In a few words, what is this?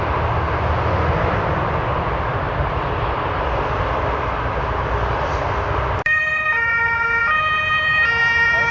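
siren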